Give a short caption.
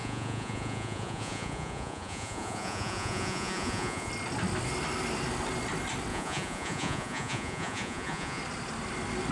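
Heavy goods truck's diesel engine running at low speed as it works slowly round a tight hairpin bend.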